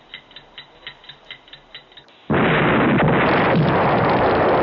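A countdown timer ticking quickly, about five ticks a second, then, just under two and a half seconds in, a sudden loud explosion whose rush goes on steadily as the fireball burns.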